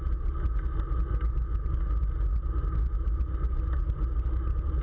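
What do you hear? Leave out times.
Wind rushing over the microphone of a camera riding on a road bike at race speed: a heavy, unbroken low rumble with a steady hum above it.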